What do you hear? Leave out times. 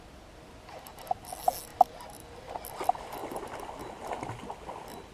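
A hooked pike splashing at the water's surface while being played on a spinning rod.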